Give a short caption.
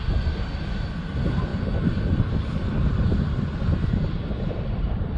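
E-flite Habu 70mm electric ducted-fan RC jet in flight, its fan a faint steady whine, under a heavy rumble of wind buffeting the microphone.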